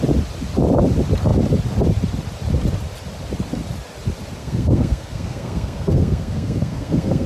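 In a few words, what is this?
wind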